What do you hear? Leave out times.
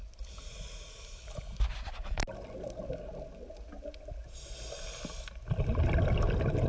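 Scuba diver breathing through a regulator underwater.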